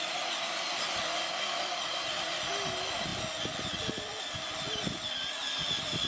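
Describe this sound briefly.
Electric drive motor and gearbox of a battery-powered ride-on toy Jeep whining steadily as it drives over leaf-strewn grass, with irregular low knocks and crackles from the plastic wheels.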